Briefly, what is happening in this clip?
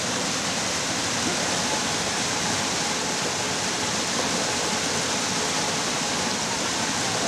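River water rushing steadily down a small waterfall over rocks, close up.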